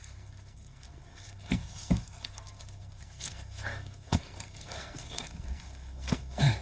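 A digging tool chopping into packed earth: four sharp strikes a second or two apart, the last the loudest, as soil is cleared around a buried clay pot.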